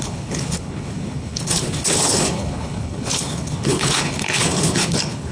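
A bulldog puppy stirring in a wire crate, with light metallic jingling and clinking in several short bursts. The loudest burst comes a little over one and a half seconds in.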